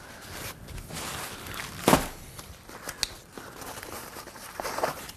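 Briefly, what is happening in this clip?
Nylon backpack fabric rustling and shifting as it is handled, with a few sharp knocks and clicks.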